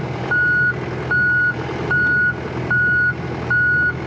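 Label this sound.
backup alarm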